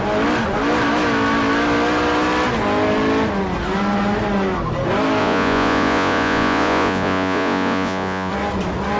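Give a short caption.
Rear-wheel-drive rally car engine heard from inside the cabin, revving hard and climbing through the gears.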